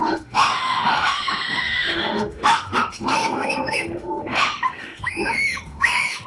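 Pigs squealing and grunting: a long harsh squeal starting about half a second in, then a run of shorter squeals and grunts, some rising and falling in pitch near the end.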